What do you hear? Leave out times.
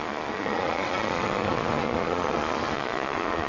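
Caterpillar 769D rigid dump trucks running under load on a dirt haul road, the engine note rising and falling as they drive.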